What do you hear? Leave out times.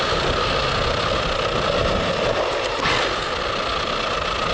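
Radio-controlled cars running hard: a steady high whine from their motors and gearing, gliding up and down in pitch with the throttle, over a rough low noise.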